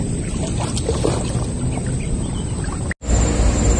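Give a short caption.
Steady outdoor background noise with a low rumble and a thin, constant high-pitched whine.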